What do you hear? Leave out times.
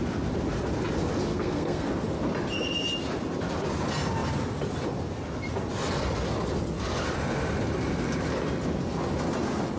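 Freight train of covered hopper cars rolling past.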